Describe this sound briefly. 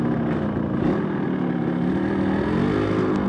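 Suzuki RXT 135's single-cylinder two-stroke engine running.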